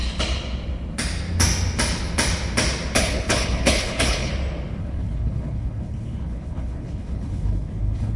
Church of the Annunciation of the Blessed Virgin Mary, Prague, Czech Republic - Orthodox Church of the Annunciation of the Blessed Virgin Mary
Good Friday preparation at empty Orthodox Church of the Annunciation of the Blessed Virgin Mary in Prague 2. The gothic building is used currently by Orthodox Church.